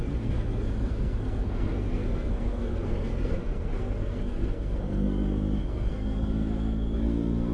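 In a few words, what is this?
motorcycle exhaust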